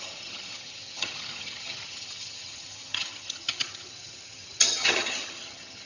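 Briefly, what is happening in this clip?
Egg-coated papad frying in hot oil in a metal kadai, a steady sizzle. A metal spoon scrapes and clatters against the pan in several bursts as the pieces are turned.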